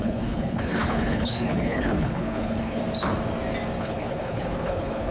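C151 MRT train's traction motors whining down in pitch as the train brakes to a stop, heard inside a motor car; once stopped, a steady hum remains, with two short high blips.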